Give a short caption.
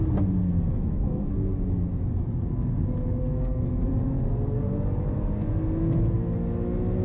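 Porsche 911 (997) flat-six engine heard from inside the cabin at racing pace on a track.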